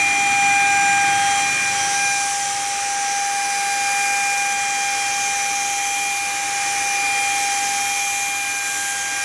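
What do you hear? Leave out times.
Floor-based HVLP paint sprayer (iBELL SG80-27) running steadily, its turbine giving a high, even whine, with air hissing from the spray gun as it sprays paint.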